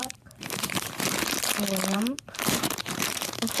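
Plastic toy wrapping crinkling steadily in the hands as small wooden dollhouse pieces are unwrapped, a dense run of fine crackles.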